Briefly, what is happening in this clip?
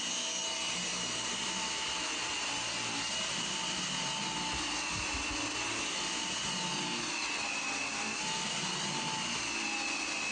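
G-Tech AirRam 2 cordless upright vacuum cleaner running steadily at full power, its motor giving a high whine that wavers slightly now and then, over a low uneven rumble.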